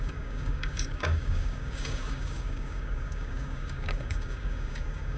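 Handling noise from a disassembled bed linear actuator: a few sharp clicks and knocks of its plastic gearbox housing, screwdriver and aluminium tube, the loudest about a second in, over a steady low hum.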